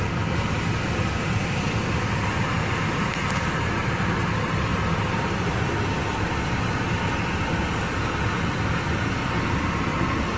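Semi truck's diesel engine running with a steady low rumble, heard from inside the cab, with a faint click about three seconds in.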